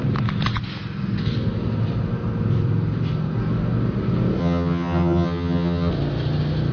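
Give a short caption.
An engine running steadily nearby, a continuous low drone.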